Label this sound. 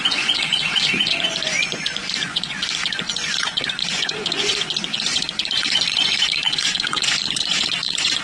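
animal call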